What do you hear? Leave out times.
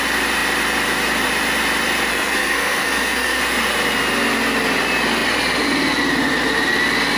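Veggie Bullet electric food processor motor running steadily while collard greens are fed down its chute and shredded.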